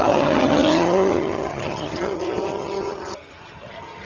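Drift car sliding with its tyres screeching and its engine revving up and down. About three seconds in, the sound changes abruptly to a quieter, steadier engine drone.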